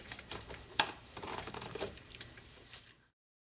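Light clicks and rubbing of a clamp and an intake tube being worked free by gloved hands, the sharpest click about a second in. The sound cuts to dead silence just after three seconds in.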